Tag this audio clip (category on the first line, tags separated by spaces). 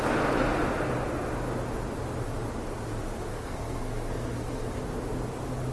Soundscapes > Indoors
quiet slap squeak walking